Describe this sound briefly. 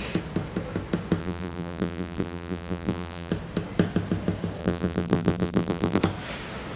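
Colored pencil tip tapping on paper, a quick series of faint taps as dots are stippled onto a drawing.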